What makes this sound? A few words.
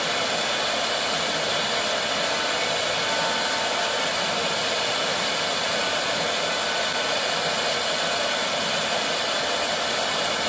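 CNC router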